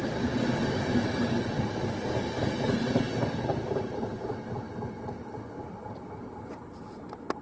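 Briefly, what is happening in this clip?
Trenitalia InterCity passenger coaches rolling past on the rails with a steady rumble and rattle of wheels on track.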